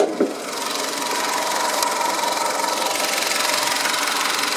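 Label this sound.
car engine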